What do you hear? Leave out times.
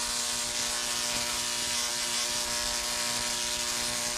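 Small rotary-spark-gap Tesla coil running continuously: a loud, steady, pitched buzz with a hissing crackle of sparks. Streamers fly from its two spaced spun-aluminium toroids, and a power arc bridges the gap between them.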